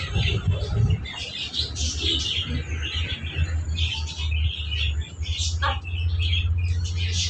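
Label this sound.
bird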